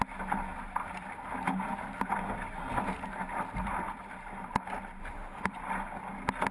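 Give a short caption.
Steady rush of water along the hull of a 505 sailing dinghy moving fast under sail, mixed with wind buffeting the camera microphone.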